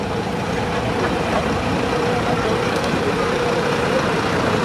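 Diesel engine of a Volvo FL fire engine running as the truck pulls slowly past. It grows louder over the first second as the truck approaches, then stays steady.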